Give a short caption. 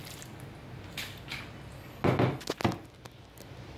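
Metal spoon and wooden spatula scraping and scooping sauced macaroni around a frying pan, with soft wet squishing and light clicks.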